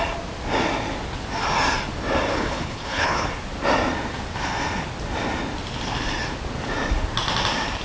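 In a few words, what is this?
breathing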